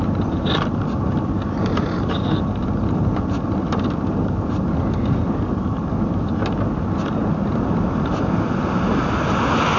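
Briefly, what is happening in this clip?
Steady rolling rumble of a human-powered velomobile on asphalt, picked up through its fibreglass body shell, with scattered light clicks and rattles.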